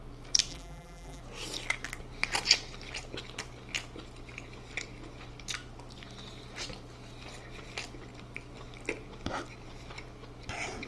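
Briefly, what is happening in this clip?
Close-miked chewing and biting of instant noodles, chicken drumstick and sausage: irregular mouth clicks and smacks, over a steady low hum.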